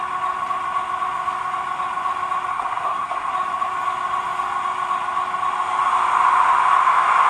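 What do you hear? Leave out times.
A Brawa H0 model of the East German E42 electric locomotive plays its standstill sound through its small onboard speaker: a steady electric hum and hiss with a few held tones.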